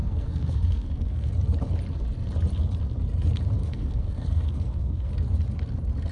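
Bicycle ride over cracked asphalt: a steady low rumble of wind on the microphone and tyres rolling on the rough surface, with a few faint clicks and rattles.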